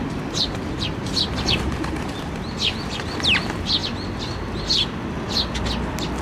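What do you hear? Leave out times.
Eurasian tree sparrows feeding from a hand of millet, close up.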